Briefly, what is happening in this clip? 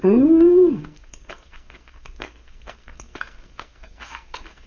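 Close-up eating sounds: chewing and mouth noises of a person eating spicy curry rice, with small clicks of a spoon against a glass bowl.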